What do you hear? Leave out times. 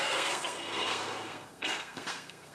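A large aluminum plate set down on an aluminum extrusion frame: a clank as it lands.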